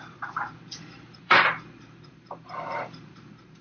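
Objects being handled on a kitchen counter: a few light knocks, and one sharp clack about one and a half seconds in, as a serving platter is picked up.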